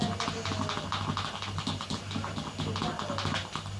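Plastic fork stirring a glue, water and green paint mixture in a plastic bowl: faint, quick, irregular clicks and scrapes of the fork against the bowl.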